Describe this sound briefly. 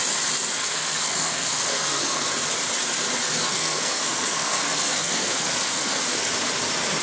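Lionel O-gauge model trains running on the layout.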